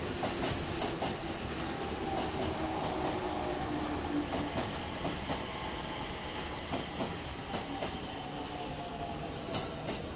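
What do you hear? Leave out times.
JR Sobu Line local electric commuter train running past at close range, its wheels clacking over rail joints in quick irregular clicks. A whine from the traction motors falls steadily in pitch as the train slows.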